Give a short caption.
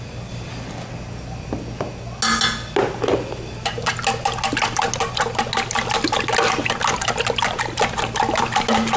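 About fifty raw eggs being beaten by hand in a stainless steel hotel pan: quick, even strokes of a metal utensil clink and ring against the pan, with liquid egg sloshing.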